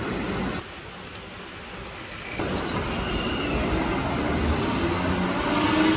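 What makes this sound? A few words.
rumble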